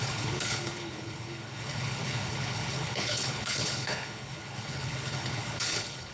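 A metal spoon scooping rice and knocking sharply against a cooking pan about five times, over a steady low hum.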